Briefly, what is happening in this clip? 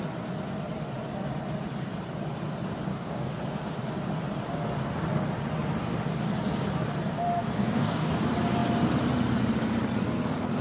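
Harley-Davidson touring motorcycle's V-twin engine running as it rides along the road, with wind rush over the microphone.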